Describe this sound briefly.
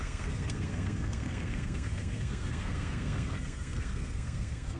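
Mountain bike being ridden downhill on a dirt trail: wind buffeting the microphone over a steady rumble of tyres on the ground, with a few sharp clicks along the way.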